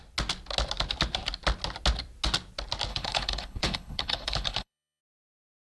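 Keyboard typing: rapid, irregular clicks of keys being struck, stopping abruptly about four and a half seconds in.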